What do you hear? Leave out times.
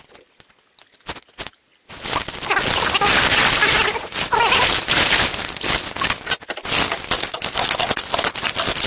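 Gravel and small rocks crunching and rattling as a PVC hand dredge and bare hands work material off the creek bedrock, in dense crackling runs broken by two short silent pauses.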